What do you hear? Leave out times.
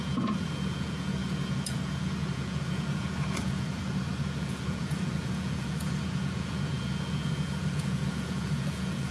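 Chopsticks stirring beef, potato and tomato in a stainless steel skillet, giving a few sharp clicks against the pan, over a steady low mechanical kitchen hum. The hum is the loudest thing throughout.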